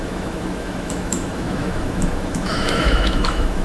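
A few separate, faint computer mouse and keyboard clicks.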